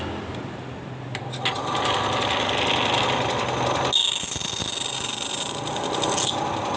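A small Ryu bandsaw with a 350-watt motor runs up after a click about one and a half seconds in, then runs steadily. From about four seconds in, for about two seconds, the blade cuts a piece of cardboard, adding a hiss over the running machine.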